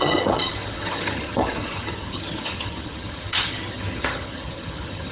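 Kitchen utensils clinking against a bowl while food is mixed by hand: a quick cluster of clicks at the start, then single clinks, the sharpest about three and a half seconds in.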